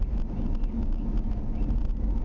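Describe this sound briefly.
Steady low rumble of a taxi's engine and tyres on the road while driving at speed, heard from inside the cabin.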